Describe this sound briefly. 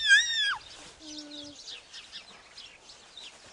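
Farmyard poultry calling.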